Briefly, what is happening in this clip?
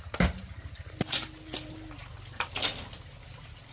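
Machete blade chopping bamboo against a wooden chopping block.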